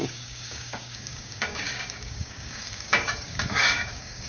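Onions, mushrooms and spinach sizzling in ghee on the hot steel top of a Traeger Flatrock gas griddle, with a metal spatula scraping and turning them several times over the steady sizzle as the spinach wilts.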